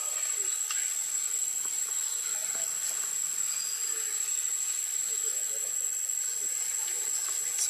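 Steady high-pitched insect chorus, a continuous shrill tone over a background hiss, with a few faint ticks.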